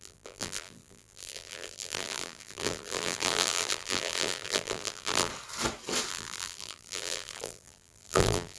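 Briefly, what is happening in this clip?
Paper towel rustling and crinkling as it is dabbed over the skin of a raw whole chicken to pat it dry: faint, irregular soft rustles and small clicks.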